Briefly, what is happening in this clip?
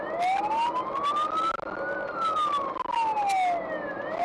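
Fire engine siren sounding a slow wail.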